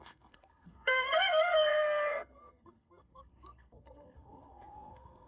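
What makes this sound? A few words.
chicken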